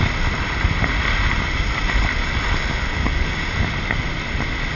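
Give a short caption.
Steady hiss of skis gliding over snow during a descent on skis, with a few faint ticks.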